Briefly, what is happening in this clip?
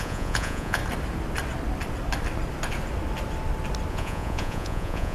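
Footsteps on hard pavement: sharp, crisp clicks at a walking pace, thinning out later, over a steady low hum of the town's background.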